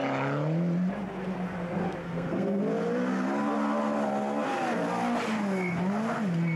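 Rally car engines at full throttle on a tarmac stage: a Ford Escort RS Cosworth revving as it pulls away, then a Mark 3 Ford Escort approaching and passing close. The engine pitch climbs and drops again and again as the drivers lift and change gear.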